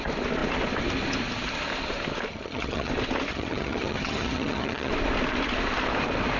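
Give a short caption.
Orbea Wild FS electric mountain bike ridden over a leaf-covered dirt singletrack: steady tyre noise on the trail, with frequent clicks and rattles from the bike over bumps.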